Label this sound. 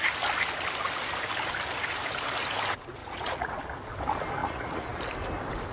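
duck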